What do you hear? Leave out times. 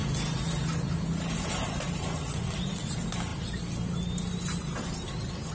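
Barbary dove feeding a two-week-old zebra dove chick by regurgitation: soft rustling of feathers and wings with a few sharp clicks.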